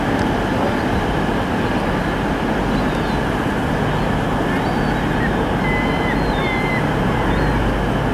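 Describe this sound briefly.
Pacer diesel railbus running steadily as it pulls away over pointwork, its diesel engine making a constant drone.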